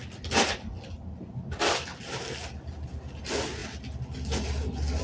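Thin plastic mailer bags crinkling and rustling in several short bursts as clothes are pulled out and handled.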